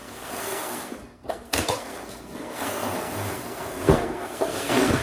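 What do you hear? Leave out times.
Rustling and scraping of a cardboard kit box being opened and its packaging handled, with a couple of sharp knocks.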